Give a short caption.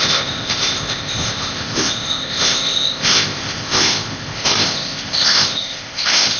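Freight train wagons rolling past on the adjacent track.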